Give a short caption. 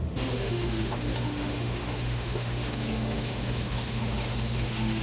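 Water splashing and trickling steadily from a small rock waterfall into a koi pond.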